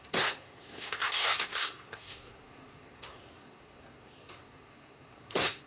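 Crosman Marlin Cowboy lever-action BB rifle firing twice, each shot a sharp snap, about five seconds apart. A second after the first shot comes a run of metallic clacks as the lever is worked to cock it again.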